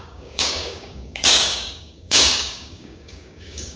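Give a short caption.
A series of about ten sharp taps or knocks close to the microphone, irregularly spaced, each dying away quickly.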